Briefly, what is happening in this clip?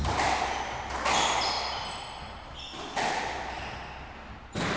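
Squash rally.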